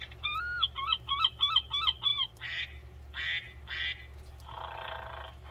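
Recorded animal sounds played from a children's button sound book's small speaker: a quick run of about eight short pitched chirps, then three short harsher calls. Near the end comes a longer noisy rasp.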